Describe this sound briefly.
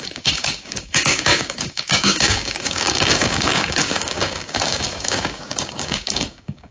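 Clear plastic wrap on a boxed doll crinkling and crackling as the box is handled and turned over. The crackling comes in irregular bursts with two short pauses.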